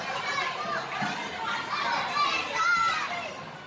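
A crowd of young children chattering and calling out over one another, with one high voice loudest about three seconds in.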